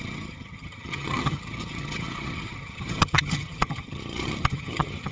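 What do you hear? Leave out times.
Dirt bike engine revving up and down as it rides a rough dirt trail.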